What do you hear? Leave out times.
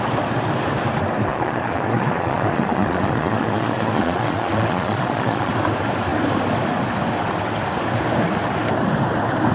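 River water rushing over and between rocks in shallow rapids, a steady rushing noise.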